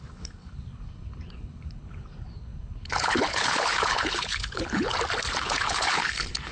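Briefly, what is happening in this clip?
Shallow lake water splashing at the shoreline as a small largemouth bass is let go in the shallows.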